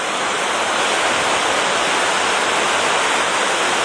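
Steady rushing of river water, an even hiss with no breaks.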